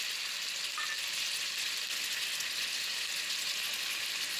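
Chicken pieces sizzling as they sear in an aluminium pot on an electric hot plate, a steady crackling hiss.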